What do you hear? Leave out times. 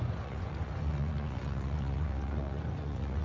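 Dredging vessel with a deck-mounted excavator, its engines running with a steady low hum over a broad background hiss.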